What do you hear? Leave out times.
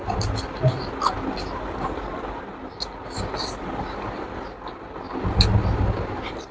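Close-up mouth sounds of a person eating with his hands: chewing with short wet clicks and lip smacks.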